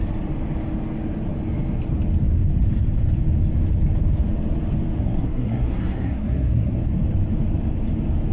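Steady low rumble of a vehicle driving, heard from inside the cabin: engine and tyres running over a snow- and ice-covered highway.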